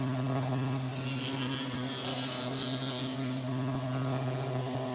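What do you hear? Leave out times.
Jointer running with a steady motor hum while an irregular block of burl wood is pushed over its cutter head, the spinning knives rasping and chipping at the wood again and again.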